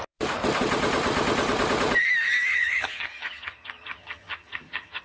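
Recorded AK-47 automatic fire played loud, rapid continuous shots for about two seconds with a brief dropout just after the start. It cuts off abruptly into a short high wavering tone, then a run of sharp cracks about five a second.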